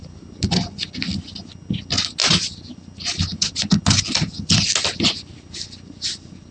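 Tracing paper rustling and crackling as a sheet is lifted and folded back over the drawing paper, in a string of short, crisp bursts.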